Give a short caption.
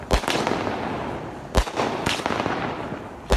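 A Neon Splatter firework cake firing in sequence.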